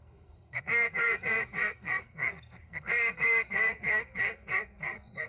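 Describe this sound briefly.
Two loud strings of hen-mallard quacks blown on a double-reed duck call.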